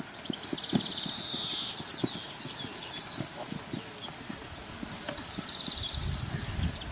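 Ponies' hooves thudding irregularly on grass as they canter around a paddock, with high twittering birdsong over them and a low rumble coming in near the end.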